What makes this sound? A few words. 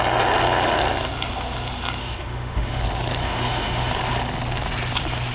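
straw blowing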